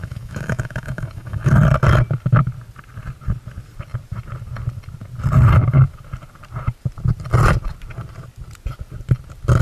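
Handling noise on a GoPro strapped to a dog: hands and jacket fabric rub and scrape against the camera and its harness, coming in loud bursts about one and a half, five and a half, seven and a half and nine and a half seconds in.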